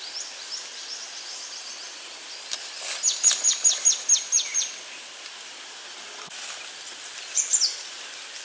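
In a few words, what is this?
bird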